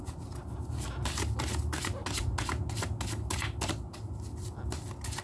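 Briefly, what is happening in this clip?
A tarot deck being shuffled by hand, the cards giving a quick, irregular run of light clicks and slaps.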